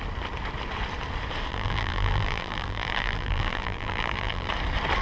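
Scott Scale 970 hardtail mountain bike rolling over a narrow trail covered in dry leaves and twigs: tyre noise on the leaf litter with scattered rattles and clicks from the bike and brushing vegetation, over a steady low rumble of wind on the microphone.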